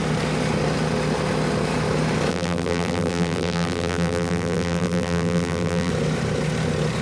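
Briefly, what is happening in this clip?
Remote-controlled snowblower's small gasoline engine running steadily under load as the machine drives through hard, wet plowed snow.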